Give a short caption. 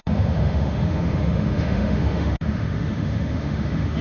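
Portable forced-air shop heater running steadily, a continuous blower-and-burner noise.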